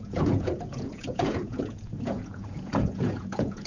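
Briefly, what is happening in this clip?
Irregular knocks, taps and rattles from handling fishing gear and a just-landed bream in a small boat, over a low steady background.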